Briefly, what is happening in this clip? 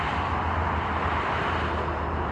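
Steady vehicle noise.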